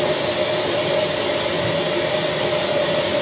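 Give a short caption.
Dental suction running with a steady hiss and a steady mid-pitched whine.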